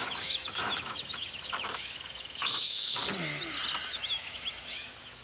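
Birds chirping and singing, many short quick calls overlapping, louder for a moment about two and a half seconds in.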